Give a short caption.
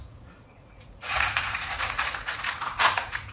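A cat chewing dry kibble out of a foam tray.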